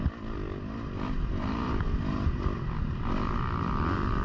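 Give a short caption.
Dirt bike engines running as the bikes ride a sandy trail, the rider's own engine close by and its pitch rising and falling with the throttle.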